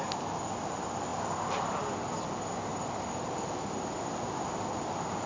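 Crickets chirping in a steady, continuous high-pitched chorus.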